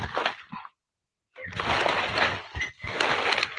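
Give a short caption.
Rustling and snapping of leafy plants being handled, in about five separate bursts.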